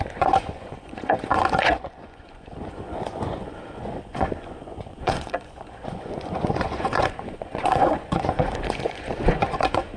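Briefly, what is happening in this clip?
Footsteps crunching in snow and brushing through dry twigs and branches, in irregular bursts of sharp crackling.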